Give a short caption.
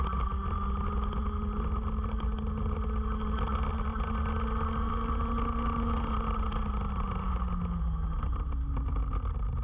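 Racing go-kart engines running hard, their pitch rising as they accelerate and dropping off as they slow for corners, several times over, above a steady heavy low rumble.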